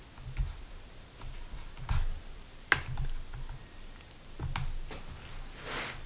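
A handful of quiet, irregularly spaced clicks of a computer mouse, with soft low thumps between them.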